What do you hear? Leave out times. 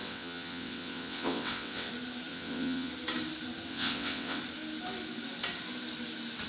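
A metal spatula and fork clink and scrape on a steel teppanyaki griddle as food is chopped and turned, with irregular sharp clicks over steady sizzling of frying vegetables and meat.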